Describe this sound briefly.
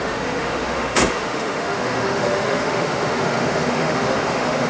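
Tractor engine running steadily.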